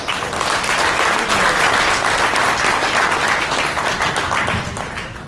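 Audience applauding, starting all at once and dying away shortly before the end.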